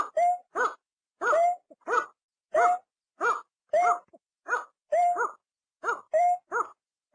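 Lure recording of male and female snipe calls: short, clear yelping notes repeated about twice a second, flat notes alternating with notes that rise and fall.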